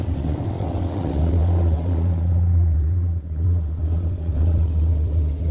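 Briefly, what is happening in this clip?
Dirt late model race car's Chevrolet 604 crate V8 running loud as the car drives around on grass.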